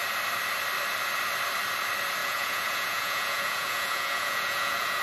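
Handheld electric hair dryer running steadily: an even rush of blown air with a thin, steady whine.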